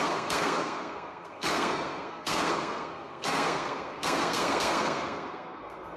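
Sig Sauer P320 pistol fired about nine times in an indoor range, each shot followed by an echoing tail. The shots come roughly a second apart, with a quick string of three about four and a half seconds in, then stop.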